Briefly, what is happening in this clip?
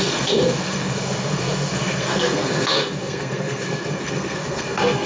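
Metal ladle striking and scraping a steel wok while fried rice is stir-fried.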